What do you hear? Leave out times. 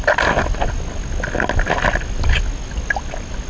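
Muffled water movement against a camera held underwater, a low rumble broken by a few sharp knocks.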